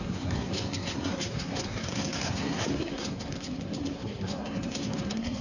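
Busy supermarket ambience: a steady low rumble with many small clicks and knocks from a plastic shopping basket being carried along the aisles.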